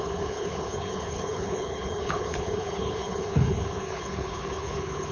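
Electric mixer running steadily, beating egg whites to stiff peaks, with one low thump a little past halfway.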